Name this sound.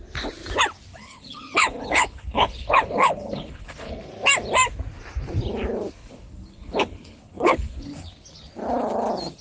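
puppy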